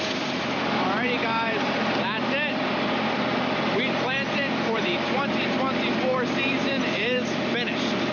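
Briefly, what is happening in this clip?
Compact tractor engine running steadily while pulling a grain drill across a worked field, with a strong steady hum.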